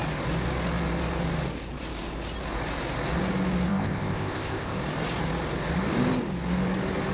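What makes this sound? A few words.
vehicle engine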